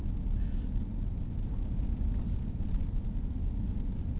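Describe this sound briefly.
Steady low rumble of cabin noise inside an Airbus A340-600 on approach: its four Rolls-Royce Trent 500 engines and the airflow over the fuselage.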